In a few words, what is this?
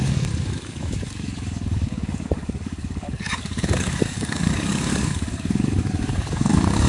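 ATV engine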